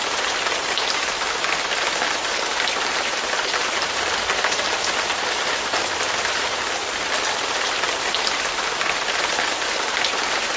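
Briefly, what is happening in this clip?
Steady rain falling: an even hiss with scattered drops ticking through it.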